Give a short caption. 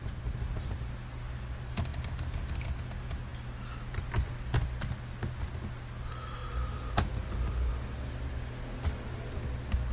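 Computer keyboard typing: faint keystrokes in short, irregular bursts with pauses between them, over a steady low hum.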